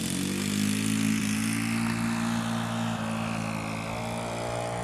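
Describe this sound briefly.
Saito FG-30 30cc four-stroke gasoline engine in a radio-controlled Hawker Hurricane model, running in flight. Its note rises and falls in pitch as the plane flies past and turns away, several times.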